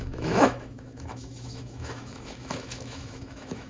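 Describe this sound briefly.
Side zipper of a Demonia Camel 202 platform boot being pulled open and closed in several short rasping strokes.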